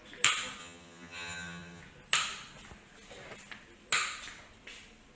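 Three sharp clicks at an even pace, about two seconds apart, each fading away quickly.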